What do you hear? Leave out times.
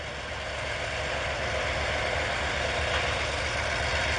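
Diesel-electric freight locomotive R157 running slowly while hauling loaded flatcars during shunting: a steady engine drone with rolling wheel and rail noise.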